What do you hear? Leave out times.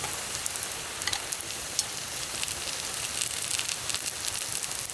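Heavy rain pouring down on a tent, a steady dense hiss.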